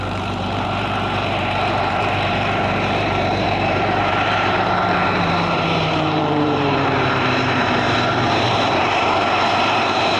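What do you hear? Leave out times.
An F-35A Lightning II's Pratt & Whitney F135 turbofan running on the ground and taxiing: a loud, steady jet noise with high whining tones.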